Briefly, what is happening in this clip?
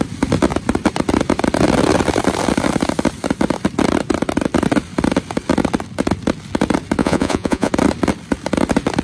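Finale barrage of aerial fireworks.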